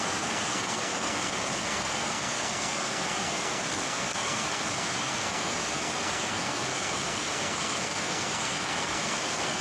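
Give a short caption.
Heavy rain pouring steadily onto leafy trees, a dense, even hiss with no let-up.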